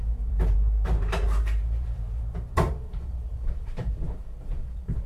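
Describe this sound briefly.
Kitchen clatter of things being handled and set down: about seven sharp, irregular knocks and clunks.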